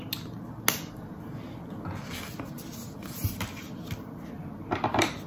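Glue stick rubbing across a paper envelope to seal it, with light handling clicks: one sharp click about a second in and a short cluster of clicks near the end.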